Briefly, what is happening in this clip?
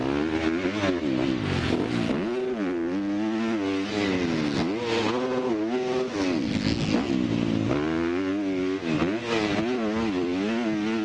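A Honda four-stroke motocross bike's engine, heard from the rider's helmet camera, revving up and dropping back over and over as it is ridden hard through the gears around a dirt track, with a steady rush of wind noise.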